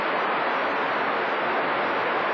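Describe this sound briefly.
CB radio receiver on channel 28 giving a steady hiss of band static, with no station coming through between transmissions.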